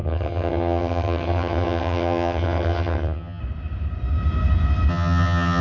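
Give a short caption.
Freight train horn from GE diesel-electric locomotives, sounded in three blasts as the train comes by.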